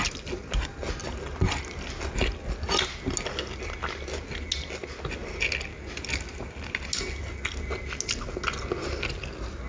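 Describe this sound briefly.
Close-miked chewing of a meal of rice and curry eaten by hand, with irregular sharp crunchy bites and mouth clicks.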